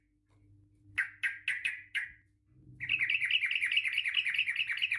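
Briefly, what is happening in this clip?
Yellow-vented bulbul (trucukan) singing loudly.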